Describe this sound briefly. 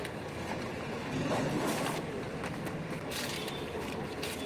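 Paper grocery bags rustling and crinkling in short bursts as they are handled and packed into a backpack, over a loud, steady rumble of street traffic.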